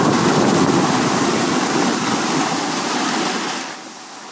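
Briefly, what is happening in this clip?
Wind buffeting the microphone of a downhill skier, with surges of skis scraping and hissing over hard-packed snow through the turns.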